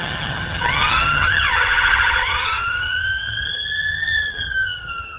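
Ambulance siren switched on about half a second in: a quick rising sweep and a short rapid yelp, then a slow wail that rises and falls.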